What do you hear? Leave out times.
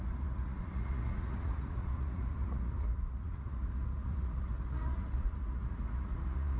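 Steady road traffic noise of cars moving through slow city traffic: engines and tyres running, with a deep continuous rumble.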